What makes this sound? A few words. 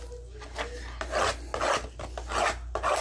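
knife cutting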